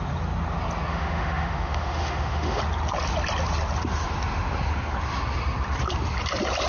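Outdoor background: a steady low rumble with faint murmured voices around the middle and again near the end.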